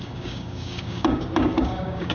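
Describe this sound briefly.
Knocks, clunks and scraping as gloved hands handle the metal front strut and steering knuckle of a Mercedes Sprinter 4x4, in four short clusters over a steady low hum.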